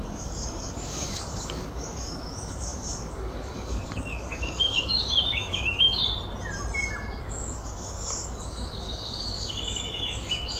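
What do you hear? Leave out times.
Birds chirping and calling.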